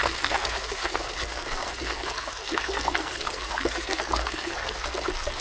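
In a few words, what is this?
stream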